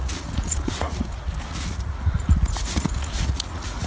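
A husky gnawing on a chew held between its front paws: faint, irregular clicks and crunches of teeth working the chew.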